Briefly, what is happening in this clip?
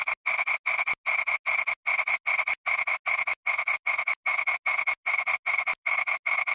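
Audio wrecked by thousands of repeated re-encodings.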